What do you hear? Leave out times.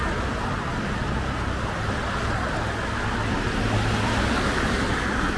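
Road traffic, cars passing in a steady stream.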